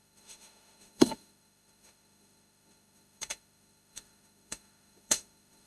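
Felt-tip markers being handled while drawing: a marker capped and set down, and another picked up and uncapped, giving about six sharp plastic clicks, the loudest about half a second in and about four and a half seconds in.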